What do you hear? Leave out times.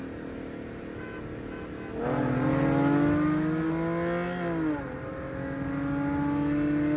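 Infiniti G37x's 3.7-litre V6, fitted with aftermarket intakes and exhaust, pulling at full throttle in a roll race from about 40 mph. The revs climb in three long rising sweeps, and each ends as the revs fall with an upshift.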